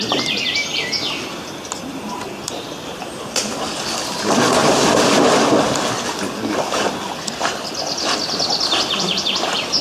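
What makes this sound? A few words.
bird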